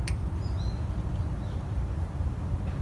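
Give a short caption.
Small birds chirping in short, high notes scattered throughout, over a steady low rumble, with a few sharp faint clicks.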